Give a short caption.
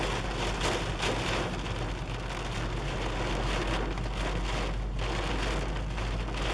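Heavy rain drumming on a car's roof and windscreen, heard from inside the moving car over a steady low hum.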